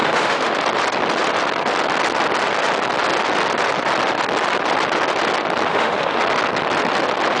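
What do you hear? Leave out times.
Steady rush of air past a microphone held out of a moving train's window, mixed with the train's rolling noise on the rails at speed.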